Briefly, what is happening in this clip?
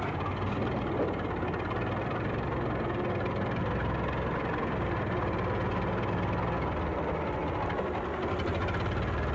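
Old tractor engine running steadily with a rapid knocking beat.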